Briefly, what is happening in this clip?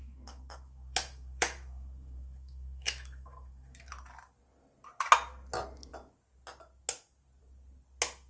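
Eggshells being cracked with a steel spoon and broken open over a glass bowl: irregular sharp taps, cracks and clicks, some loud, some faint.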